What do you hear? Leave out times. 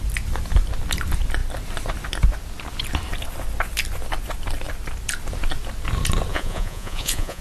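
Close-miked eating by hand: wet chewing and lip smacking of rice and palak paneer.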